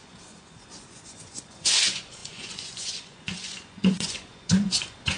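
Wooden rolling pin rolling dough out on parchment paper: a brief hissing rub of the pin and paper about two seconds in, then a few shorter rubbing strokes near the end.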